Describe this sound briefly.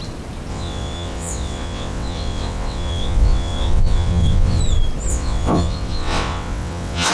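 Scattered knocks and clinks of things being handled, with two spells of rustling or scraping.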